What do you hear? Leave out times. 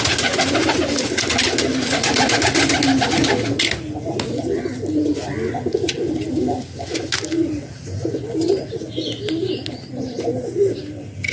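Flock of dark blue domestic pigeons cooing, many low coos overlapping without a break.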